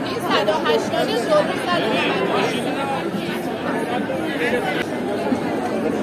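A crowd of shoppers chattering, many voices talking over one another at a steady level.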